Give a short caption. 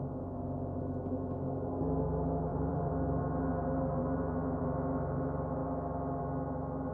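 Large gongs, a 32-inch Sound Creation Earth gong and a 28-inch Planet Jupiter gong, played with mallets in a continuous wash of overlapping, sustained tones.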